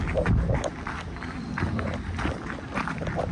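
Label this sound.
footsteps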